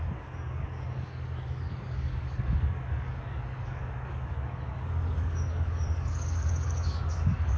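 Outdoor ambience: a steady low rumble with a faint hum, and a few faint, high bird chirps about five and a half to six and a half seconds in.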